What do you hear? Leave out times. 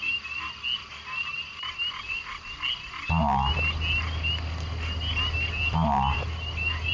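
Frog chorus.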